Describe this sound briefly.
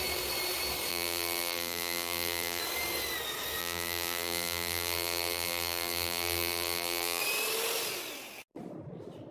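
Handheld electric paddle mixer running steadily as it stirs tile adhesive in a bucket, its motor whine wavering slightly in pitch under the load of the thick mortar.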